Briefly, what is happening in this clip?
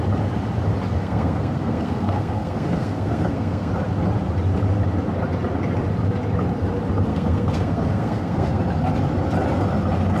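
Basel street trams running past on city track: a steady low rumble of steel wheels with repeated clatter over the rails.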